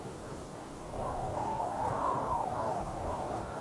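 Rain with thunder: a dense, steady patter with a rumbling swell that builds about a second in and eases toward the end.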